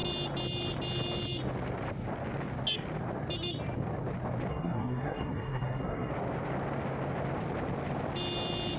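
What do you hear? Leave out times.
Motorcycle riding along at a steady pace, its engine running evenly under road and wind noise.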